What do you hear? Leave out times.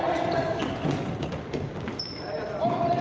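Floorball game sounds echoing in a sports hall: repeated shouts and calls from players, with scattered sharp clicks and knocks of sticks, ball and feet on the hall floor.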